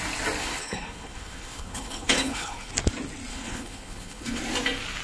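A few light clinks of a steel slotted spoon against the frying pan and plate as fried baby corn bajji are lifted out of the oil, the sharpest about three seconds in. A faint sizzle of hot oil can be heard at the start.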